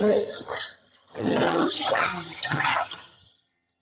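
Water splashing heavily in a filled bathtub for about two seconds as a clothed person goes into the water; it stops suddenly.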